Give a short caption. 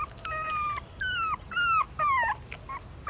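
Newborn puppies whimpering while nursing: many short, high cries that bend in pitch, coming in quick clusters.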